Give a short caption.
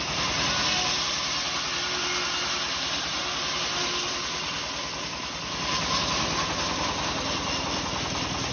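Homemade band sawmill running, its blade sawing old teak boards in several passes. A high hiss comes and goes with each cut over a steady machine drone.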